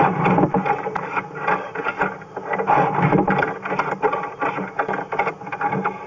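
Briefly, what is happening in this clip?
Irregular rattling, clicking and scraping as a sewer inspection camera's push cable is fed down a scaled cast iron drain line.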